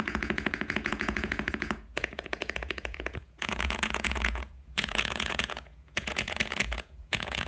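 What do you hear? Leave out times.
Fast typing on a KBDFans Tofu65 aluminium-case mechanical keyboard with lubed and filmed Gateron Milky Yellow linear switches, O-ring mounted with foam in the case and clone GMK Olivia keycaps.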